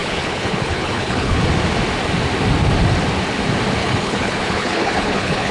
Soundscapes > Nature
Small waves on beach on a windy day
Tascam DR-60 LOM Uši Pro (pair)
beach, wave, waves, sea, shore, coast